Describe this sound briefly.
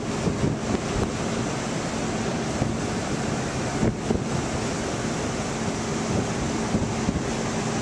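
Wind buffeting the microphone over the steady rush of the boat's churning wake, with the towing motorboat's engine droning as a faint steady hum underneath. Small knocks and gusts break through here and there.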